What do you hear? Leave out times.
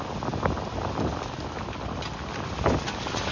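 Komatsu D61EX bulldozer's diesel engine running steadily, with wind buffeting the microphone.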